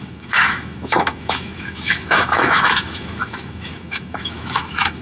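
A hardcover picture book being handled and its pages turned: scattered paper rustles and soft clicks, with one sharper knock about half a second in.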